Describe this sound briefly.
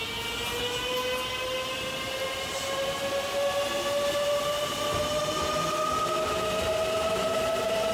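Kintetsu 23000-series Ise-Shima Liner pulling out, its Mitsubishi GTO VVVF inverter whining in several tones that rise steadily in pitch as the train accelerates. Wheels clatter over rail joints as the cars pass.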